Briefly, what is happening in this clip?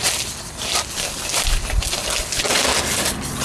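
Thin plastic rain poncho crinkling as it is spread out and smoothed on the ground and a dog settles onto it.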